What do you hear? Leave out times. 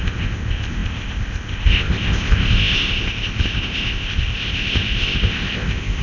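Wind buffeting the microphone of a camera riding on a moving bicycle, a steady low rumble with a hiss of tyres on the road.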